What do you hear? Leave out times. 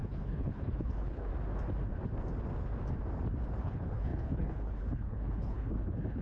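A vehicle on the move, a steady low rumble with wind buffeting the microphone.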